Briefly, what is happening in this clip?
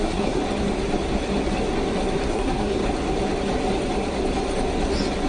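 Steady machine hum with a few constant tones over a low hiss, holding unchanged.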